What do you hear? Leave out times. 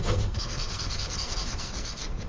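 Charcoal scratching and rubbing across medium-surface drawing paper in quick repeated strokes, coming in several louder bursts with quieter stretches between.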